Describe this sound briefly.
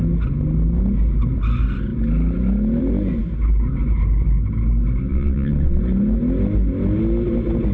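2JZ straight-six engine in a Nissan 200SX revving hard, its pitch rising and falling again and again as the car drifts.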